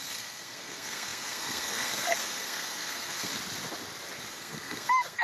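Sea surf washing in over a rocky shore: a steady rush of breaking, foaming water. A few short high-pitched voices break in near the end.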